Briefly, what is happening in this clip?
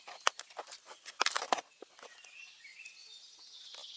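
Crisp roast chicken being torn apart by hand on palm leaves.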